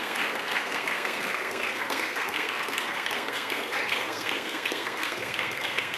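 A roomful of teenage students clapping: steady applause made of many quick hand claps, greeting the announcement of a winner.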